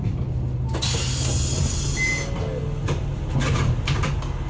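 Isuzu Erga Mio city bus (2KG-LR290J4) with its diesel engine running in a steady low hum. About a second in comes a sharp hiss of compressed air, lasting about a second and a half and cutting off suddenly, followed by a few light rattles.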